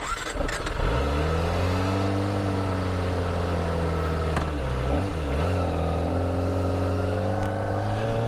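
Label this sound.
motorcycle engine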